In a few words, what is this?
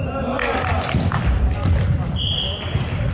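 volleyball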